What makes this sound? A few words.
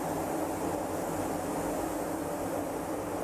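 machinery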